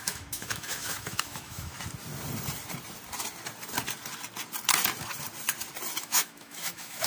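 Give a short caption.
Tightly sealed plastic packaging being picked at and torn open by hand: irregular crinkling and crackling with scattered sharp clicks.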